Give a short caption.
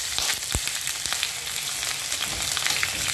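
Pork chops sizzling in hot oil in a frying pan as they are laid in one by one.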